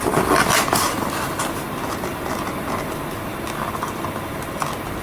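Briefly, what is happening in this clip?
Clear plastic clamshell packs being picked up and handled.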